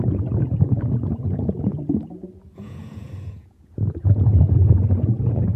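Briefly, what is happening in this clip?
Scuba diver breathing through a regulator underwater: a short hiss on each inhale.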